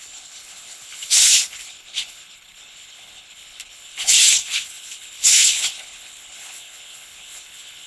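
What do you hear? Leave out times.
A boxer's four short, sharp hissing exhales, one with each punch he throws, over a steady background hiss.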